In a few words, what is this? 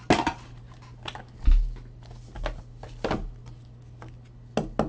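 shrink wrap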